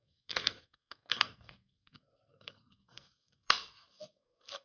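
Plastic parts of a backpack water gun (pressure pichkari) being handled: a few short crinkly rustles and knocks, with one sharp click a little under four seconds in.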